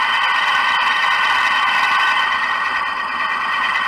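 Pillar drill running with a twist drill cutting into a hard brass bar, a loud, steady whine with several tones held together. The drill's cutting edges have been stoned to a small flat, so it cuts steadily without grabbing the brass.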